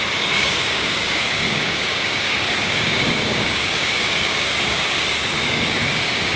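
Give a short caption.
Pressure washer jet spraying water onto a car's wheel and bodywork, rinsing off snow foam with a steady loud hiss.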